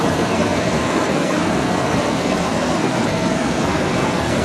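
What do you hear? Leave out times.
Large bed-type milling machine running, its universal milling head traversing along the table: a steady, even rushing noise with a faint constant whine and no knocks or breaks.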